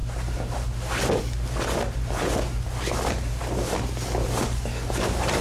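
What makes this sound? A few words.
clothing swish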